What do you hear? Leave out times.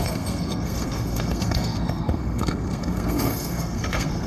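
Eating sounds: spoons clinking and scraping on plates and corn on the cob being bitten and chewed, scattered short clicks over a steady low hum.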